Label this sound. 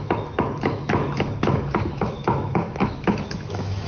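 kitchen utensil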